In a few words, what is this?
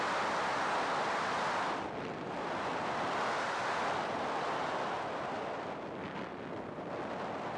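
wind noise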